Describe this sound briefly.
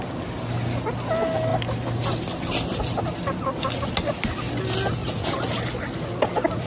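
Free-range chickens clucking quietly.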